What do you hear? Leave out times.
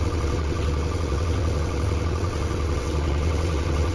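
Diesel engine of a JCB backhoe loader running steadily with a strong low hum while the backhoe arm works.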